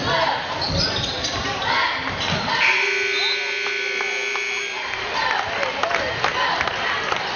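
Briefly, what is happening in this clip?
Basketball game sounds in a gym: a basketball bouncing and crowd voices.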